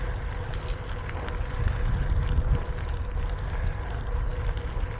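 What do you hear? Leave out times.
Wind buffeting the microphone of a bicycle-mounted camera, with the bicycle's road noise, while riding along a road.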